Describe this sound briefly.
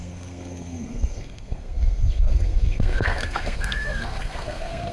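Rural outdoor sounds.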